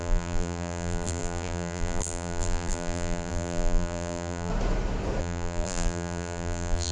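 Steady low room hum with faint, quiet voices near the start and near the end. Two sharp clicks, the first about two and a half seconds in and the second more than five and a half seconds in.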